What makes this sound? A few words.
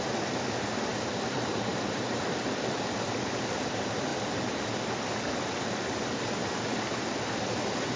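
stream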